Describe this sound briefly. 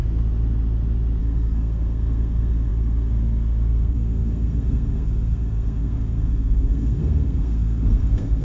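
Car keys jangling with a short high beep.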